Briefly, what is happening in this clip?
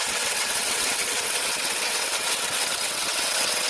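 Two cordless impact drivers, a Kobalt XTR 24V brushless and a Makita 18V, hammering together under load as they drive 10-inch timber lok screws into 6x6 timber: a dense, rapid rattle of impacts.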